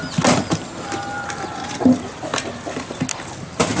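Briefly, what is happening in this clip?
Axe blows splitting firewood on a wooden chopping block.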